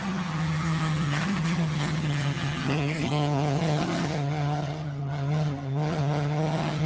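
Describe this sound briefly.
Renault Clio II rally car's engine revving hard at full throttle, its pitch climbing and falling back with each gear change.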